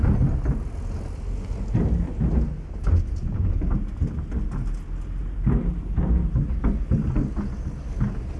Severodvinsk, Russia - railway crossing
Railway crossing.
Железнодорожный переезд на проспекте Морском.
Severodvinsk, Arkhangelsk Oblast, Russia